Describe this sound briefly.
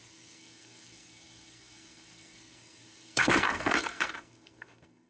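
Balsa-wood model tower breaking under its test load.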